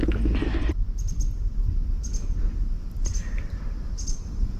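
Short, faint, high chirps from a small animal at dusk, about once a second, over a low rumble, after a brief rustle at the start.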